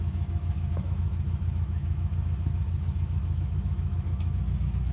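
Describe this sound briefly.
Volkswagen Baja Bug's air-cooled flat-four engine idling with a steady low rumble.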